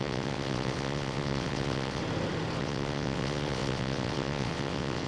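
Fire engine's engine running steadily, a constant drone with a low hum.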